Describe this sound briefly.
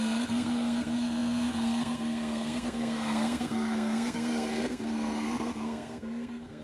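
BMW M57 twin-turbo inline-six diesel in a Nissan Patrol, held at high revs under heavy load on a steep climb.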